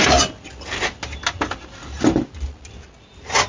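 Handling noise at a workbench: a bundle of thin wires with a plastic connector rustling and clicking as it is laid down, then two light knocks, one a little past halfway and one near the end.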